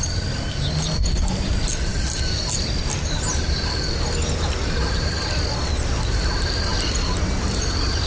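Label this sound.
animal chirping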